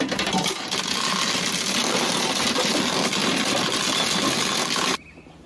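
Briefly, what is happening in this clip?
Anchor chain rattling out over the boat's metal bow roller as the anchor is let go.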